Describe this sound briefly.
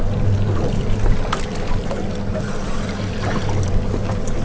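Boat's outboard engines running at idle, with water lapping and splashing against the hull and scattered clicks.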